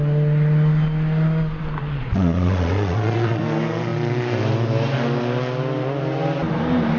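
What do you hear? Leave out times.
Ford Fiesta ST rally car's four-cylinder engine driven hard.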